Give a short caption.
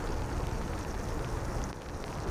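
Bicycle tyres hissing steadily as they roll through standing water on a rain-soaked street, with the noise of rain mixed in and scattered faint ticks.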